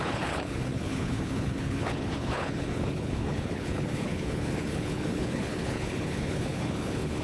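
Heavy wind rush over the microphone, with a Triumph 400's 398 cc single-cylinder engine running steadily underneath as the motorcycle holds high speed.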